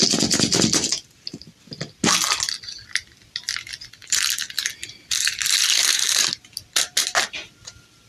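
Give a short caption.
A printed plastic wrapper crinkled and torn off a ball-shaped capsule lollipop by hand, in repeated bursts of rustling. Later the hard plastic capsule is pried open with several sharp clicks.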